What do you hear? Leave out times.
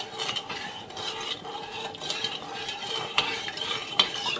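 Spoon stirring sugar syrup in a saucepan, scraping and clicking against the pan as the sugar dissolves.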